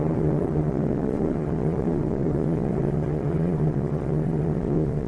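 Propeller aircraft engines droning steadily, an even low hum with no break.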